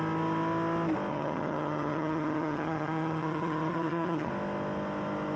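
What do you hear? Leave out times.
Race car engine heard from inside the cockpit, pitch climbing through the gears with a drop at each upshift.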